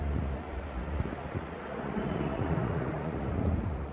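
Widebody jet airliner taking off at takeoff thrust, a loud steady jet-engine noise heavy in the low rumble, held through the climb-out.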